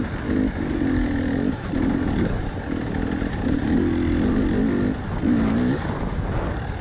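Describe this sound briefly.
KTM 300 two-stroke dirt bike engine running under load on a trail.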